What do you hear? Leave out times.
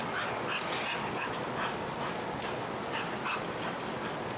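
Pit bull-type dog panting and whimpering in quick short breaths while jumping up and playing.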